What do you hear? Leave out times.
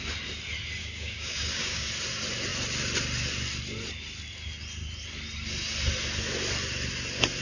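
Outdoor forest ambience: a steady low mechanical hum under an even hiss.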